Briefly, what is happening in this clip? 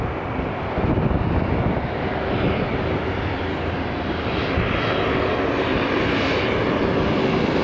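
Twin-engine turboprop airliner on approach with its landing gear down, flying low overhead.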